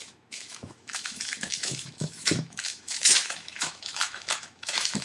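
Trading cards and plastic card holders being handled, rustling and crinkling in many short, irregular scrapes.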